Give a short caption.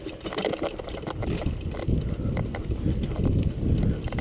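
Mountain bike descending a leaf-covered dirt trail: tyres rolling over dirt and dry leaves, with the bike rattling and knocking over bumps throughout. A low rumble, typical of wind on the microphone at speed, runs underneath.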